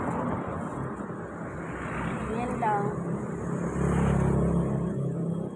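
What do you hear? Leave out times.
Motor vehicles passing on a street.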